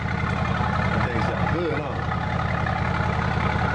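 Mercedes-AMG GT's twin-turbo V8 idling at the exhaust with a steady low burble.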